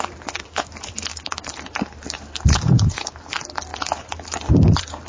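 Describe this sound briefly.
A goat biting and chewing ripe jackfruit flesh: steady close-up crunching and wet munching, with a handful of louder low thumps scattered through.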